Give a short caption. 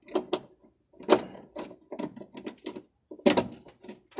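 Irregular clicks, clinks and knocks of small metal car parts and tools being handled and fitted.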